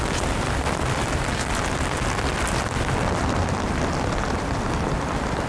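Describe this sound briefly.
Steady rain falling, a dense patter of small drop ticks.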